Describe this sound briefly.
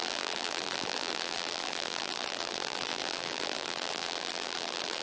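Rain-swollen muddy floodwater rushing through a channel in a fast, churning current: a steady, unbroken rush of water.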